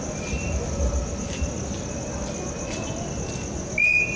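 Crickets chirping steadily in a high, continuous trill. About four seconds in, a brief high-pitched tone rises and holds for a moment, louder than the crickets.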